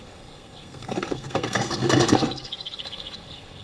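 A second and a half of clattering, rattling handling noise, then a small bird's quick trill of about ten short, high chirps.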